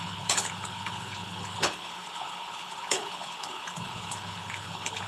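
A ladle stirring mutton curry in an aluminium pressure cooker, knocking lightly against the pot a few times, over a steady low hum.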